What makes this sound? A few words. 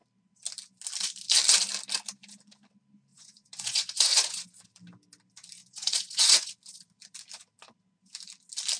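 card pack wrapper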